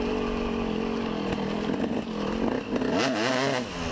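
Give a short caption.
KTM SX 250 two-stroke motocross engine running and revving up and down as the bike is ridden, rising and falling in pitch.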